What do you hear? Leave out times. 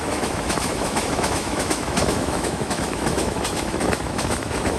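Vietnamese passenger train running, heard from on board: wheels clattering over the rail joints in a dense rumble with frequent clicks.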